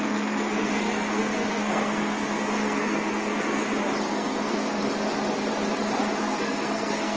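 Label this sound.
bag making machine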